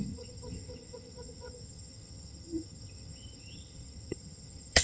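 A steady high buzz of insects, with one sharp report from an air rifle shot about five seconds in.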